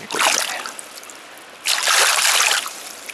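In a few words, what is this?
water splash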